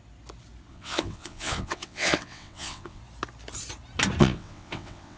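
Irregular rustles and a few soft knocks, the loudest about four seconds in, from a handheld phone being moved about.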